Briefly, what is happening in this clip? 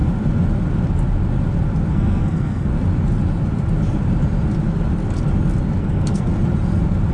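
A car driving on a wet road: a steady low rumble of tyres and engine, with faint scattered ticks over it.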